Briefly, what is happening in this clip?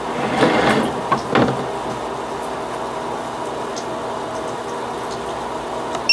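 Sewer inspection camera gear being handled as the push cable is drawn back out of the pipe. A steady hum runs underneath.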